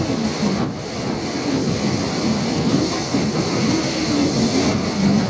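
Seibu New 2000 series electric cars, towed unpowered by a diesel locomotive, rolling slowly past as the train pulls away: steady wheel-on-rail running noise with a wavering low drone underneath.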